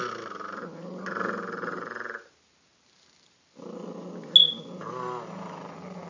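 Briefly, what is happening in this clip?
A puppy growling with its head down in its food bowl while a hand rests on its head: two long, wavering growls.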